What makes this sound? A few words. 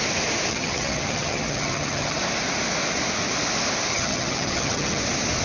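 ocean waves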